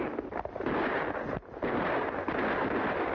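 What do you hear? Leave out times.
Horses' hoofbeats and a rapid run of gunshots, on a hissy old film soundtrack.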